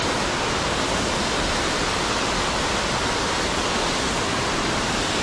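Steady rush of the Konaka Ōtaki waterfall: falling water heard as an even, unbroken noise.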